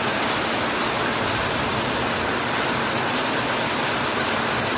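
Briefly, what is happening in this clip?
Heavy rain falling steadily on a corrugated iron roof and broad banana leaves, an even, unbroken rushing hiss.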